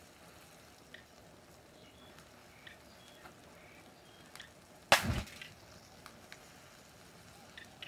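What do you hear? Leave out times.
Disposable butane lighters bursting in a fire with sharp bangs.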